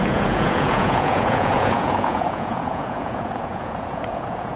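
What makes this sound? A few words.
tram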